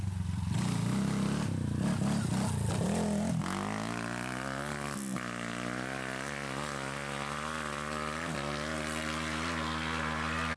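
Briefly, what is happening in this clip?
Enduro dirt bike engines revving up and dropping back as riders come along the trail, the pitch climbing and falling with each throttle and gear change.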